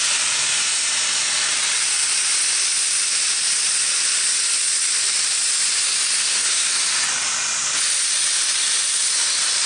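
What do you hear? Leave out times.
Norfolk & Western 611, a J-class 4-8-4 steam locomotive, venting steam at its cylinders with a loud, steady hiss that eases briefly a few times.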